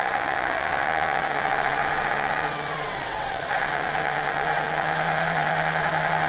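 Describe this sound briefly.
An RC Tatra 130 model truck's sound unit plays a simulated air-cooled diesel V8 through the model's speaker, with howling cooling fans.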